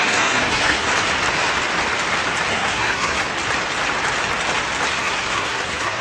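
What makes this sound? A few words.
crowd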